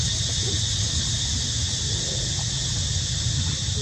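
A steady, high-pitched insect chorus droning without a break, over a low background rumble.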